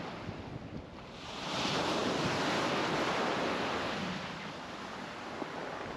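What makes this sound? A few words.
sea waves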